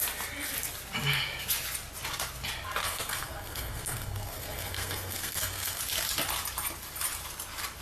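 Rummaging through a handbag for loose change: rustling, with frequent small clicks and clinks of coins.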